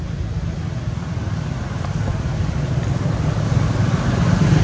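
Low engine rumble of road traffic, growing steadily louder as a vehicle approaches.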